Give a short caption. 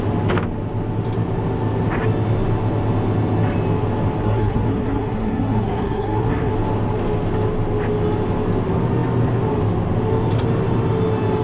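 New Holland tractor's diesel engine running steadily under load, driving a front-mounted snowblower, heard from inside the cab.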